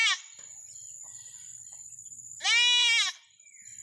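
A young black goat bleating twice: a short high bleat at the very start and a longer one about two and a half seconds later.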